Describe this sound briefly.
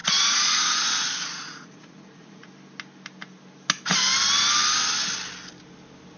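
Black & Decker cordless screwdriver, converted to lithium battery power, running in reverse to back small screws out of a wooden board.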